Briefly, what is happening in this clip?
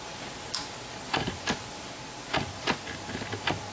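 Scattered sharp clicks, about seven, irregularly spaced, as fingers with long fingernails work thread into a double knot: nails tapping against each other.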